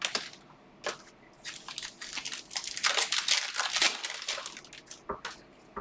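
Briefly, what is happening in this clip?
A stack of Panini Optic football trading cards being slid and shuffled over one another by hand.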